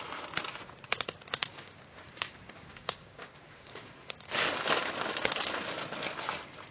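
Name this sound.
plastic bag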